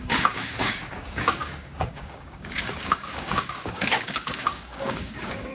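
Footsteps crunching on gravel, with the clink and rattle of carried gear and rifle. They come as an irregular run of sharp clicks, roughly two a second.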